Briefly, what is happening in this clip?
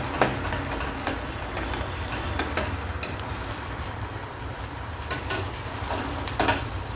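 Chilli paste sizzling as it fries in oil in a stainless steel kadhai, stirred with a steel spatula that scrapes and clicks against the pan.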